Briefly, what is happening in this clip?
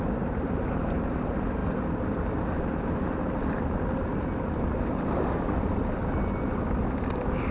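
Steady low rumble of outdoor background noise, with a faint steady hum running under it.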